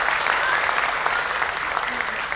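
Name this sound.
audience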